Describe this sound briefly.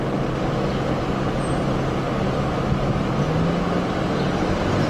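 City street traffic noise with a vehicle engine running.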